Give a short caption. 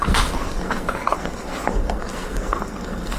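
Dog eating raw ground meat off a wooden cutting board.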